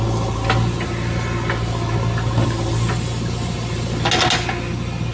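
JCB 3DX backhoe loader's four-cylinder diesel engine running at a steady hum while the backhoe digs into soil, with scattered clanks and a quick run of three or four sharp knocks about four seconds in.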